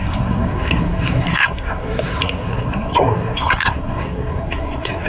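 Irregular clicks, ticks and rustles of gloved hands handling a fishing rod and spinning reel, over a steady low rumble of wind on the microphone.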